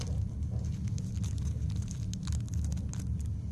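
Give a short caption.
Irregular light crinkling and crackling, many small clicks at uneven intervals, over a steady low hum.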